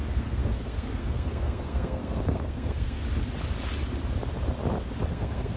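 Wind buffeting the microphone in a heavy, steady rumble over the rushing, churning wake water beside a moving ship, with a brief louder hiss of water about three and a half seconds in.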